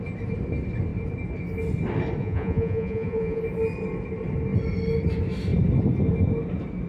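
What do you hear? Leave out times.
Passenger train rolling along the rails, with a steady rumble and clatter.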